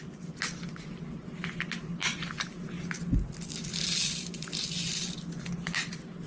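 Diamond painting drill pen picking up and pressing small resin drills onto the canvas: scattered sharp little clicks and taps, a few seconds apart. About three and a half seconds in comes a brief crinkling rustle lasting about a second.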